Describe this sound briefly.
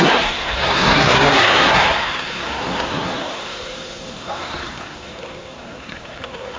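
Small waves breaking and washing up a sandy beach.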